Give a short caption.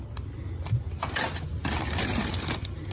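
Clear plastic zip-top bags of small toys and building blocks crinkling and rustling as they are handled and lifted off a shelf, in irregular bursts with a few sharper clicks.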